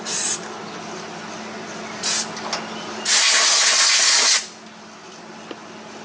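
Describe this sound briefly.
Gas hissing out hard in two bursts.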